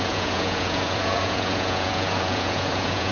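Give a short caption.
Loud steady machine drone with a low hum.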